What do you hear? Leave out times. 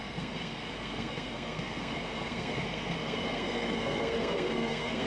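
Freight train of container flat wagons rolling through.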